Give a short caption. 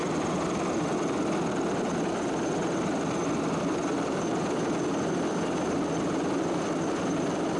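Chinese Navy helicopter hovering low overhead: a loud, steady rush of rotor and turbine noise, with a thin steady high whine above it.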